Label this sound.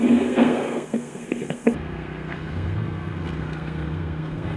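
rocket onboard camera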